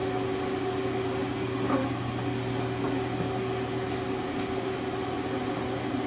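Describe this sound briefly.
Pellet grill's combustion fan running with a steady hum during start-up.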